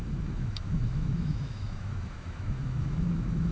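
Steady low outdoor rumble with a faint hum, and a single short click about half a second in.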